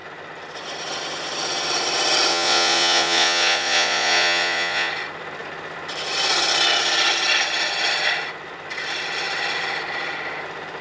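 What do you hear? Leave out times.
Roughing gouge cutting a cherry blank spinning on a wood lathe, roughing it down to round.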